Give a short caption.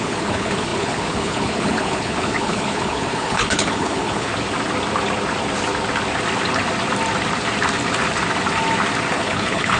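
Battered whole chickens deep-frying in a large cauldron of hot oil: a steady bubbling sizzle.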